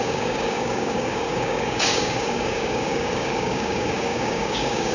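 Steady machine hum with two level tones under an even hiss. A short hiss cuts in about two seconds in, and a steady higher hiss joins near the end.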